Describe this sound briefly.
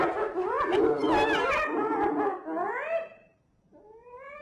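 Spotted hyena calling.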